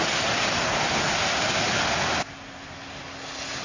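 Big shorebreak waves crashing, a loud rushing whitewater noise mixed with wind on the microphone. About two and a half seconds in it cuts off abruptly to quieter surf and wind with a faint steady low hum.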